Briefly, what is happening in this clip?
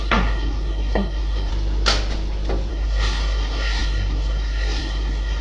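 Tabletop handling sounds: scattered clinks and knocks of teaspoons and a small plastic jar on wood, and short rustles of a paper salt bag, over a steady low hum.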